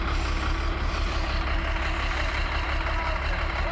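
Diesel engine of a chained road grader running steadily at idle, a loud, even low rumble.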